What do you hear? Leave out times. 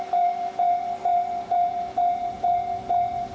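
Japanese railway level-crossing warning alarm ringing, one high tone chiming over and over in a rapid steady beat, sounding as the crossing is closed for an approaching train. A low rumble runs underneath.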